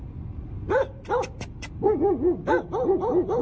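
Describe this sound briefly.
A dog barking repeatedly: short, high yappy barks in quick runs of several at a time, with brief pauses between the runs.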